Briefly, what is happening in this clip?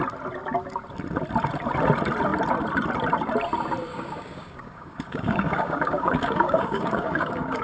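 Scuba regulator underwater.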